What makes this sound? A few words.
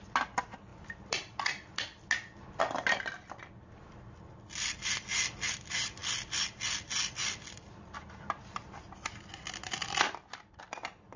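toy knife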